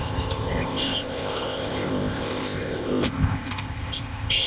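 A motor running steadily at an even pitch, cutting off abruptly about three seconds in.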